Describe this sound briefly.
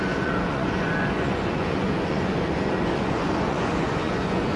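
Steady low drone of distant marine engines, a tugboat working a large ship, with a faint even hum underneath.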